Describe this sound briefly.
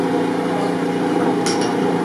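Steady workshop hum with a few light clicks and taps as a leather cricket ball is hand-stitched with an awl and thread.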